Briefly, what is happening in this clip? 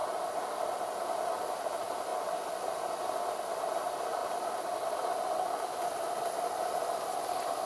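Accucraft DSP&P 2-8-0 live-steam model locomotive standing in steam, hissing steadily.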